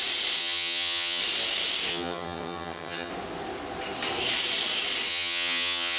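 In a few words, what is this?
air gun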